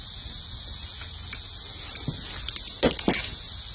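Metal clinks and light knocks as a Briggs & Stratton V-twin cylinder head and its loose parts are handled and set down on a towel. A few scattered clicks build to a louder cluster of knocks about three seconds in.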